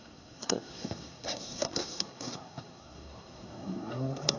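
Printed paper sheet rustling and crackling as it is handled, with a string of short, sharp clicks, the sharpest near the end. A low steady hum comes in near the end.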